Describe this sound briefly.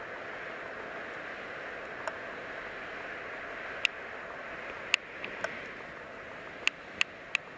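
Motorized Trackmaster toy train's battery motor running with a steady whir.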